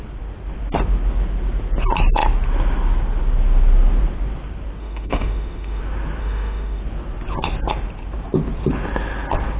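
Scattered sharp little clicks and taps of a soldering iron and small tools against a plastic remote-control circuit board during desoldering, about ten in all, over a low hum that stops a little after four seconds in.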